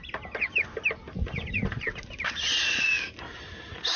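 Broiler chicks peeping: many short, high, falling peeps, several a second. About two and a half seconds in and again near the end, a louder harsh rushing noise comes over them.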